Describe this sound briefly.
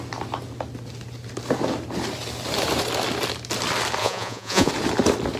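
Plastic bin liner and papers rustling and crinkling in irregular bursts as papers are pushed down into a small lined trash can.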